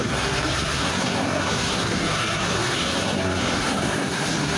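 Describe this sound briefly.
Fiat 640 tractor's four-cylinder diesel engine working hard under load, its revs rising and falling again and again as the tractor struggles through deep mud.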